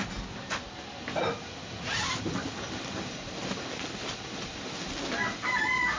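A nylon duffel bag and clothes being handled: rustling with a few sharp clicks and knocks, and a short rasp about one and a half seconds in. Near the end a pitched sound with several tones comes in.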